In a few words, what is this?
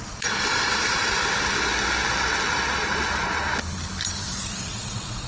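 car interior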